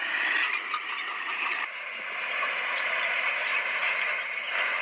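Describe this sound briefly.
Crawler bulldozer working: a steady engine note mixed with the clatter of its steel tracks.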